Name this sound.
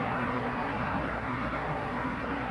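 background hum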